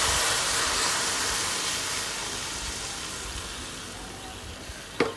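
Water poured into a hot non-stick wok of stir-fried vegetables and misoa noodles, hissing and sizzling as it hits the pan, the hiss dying away gradually. A short sharp click near the end.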